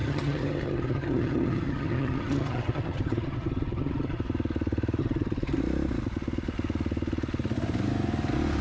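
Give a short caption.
KTM dirt bike engine running hard throughout, revving up and down as the throttle is worked, with marked pitch rises a few times.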